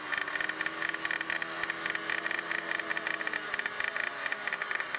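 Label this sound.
motorcycle engine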